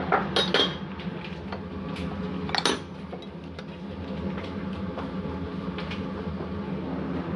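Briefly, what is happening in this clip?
Scattered knocks and clinks of a plastic mixing bowl and kitchen utensils being handled while raw chicken wings are tossed in seasoning powder, over a steady low hum.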